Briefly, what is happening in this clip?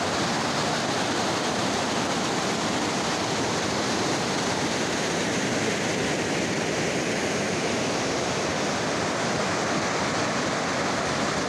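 Fast mountain river rushing over boulders in whitewater rapids: a steady, unbroken roar of water.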